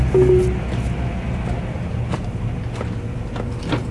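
Steady low engine and road rumble inside the cab of a moving 2018 Coachmen Leprechaun Class C motorhome. A brief squeak comes about half a second in, and a few light clicks and rattles come near the end.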